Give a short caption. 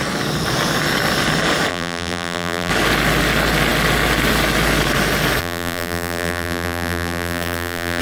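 Small electric motor in the base of an AIDEK electric shaker bottle running steadily, spinning its mixing blade and churning a protein shake. A low hum that stays even throughout.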